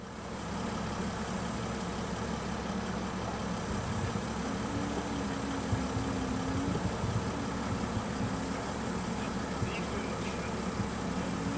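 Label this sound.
engine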